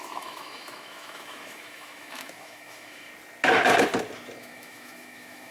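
Hot water poured briefly from an electric kettle into a ceramic mug, trailing off within the first second. About three and a half seconds in, a loud clunk as the kettle is set back down on its base.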